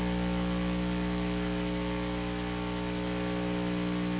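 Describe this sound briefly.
Steady electrical mains hum with a stack of overtones, unchanging throughout; no other sound stands out.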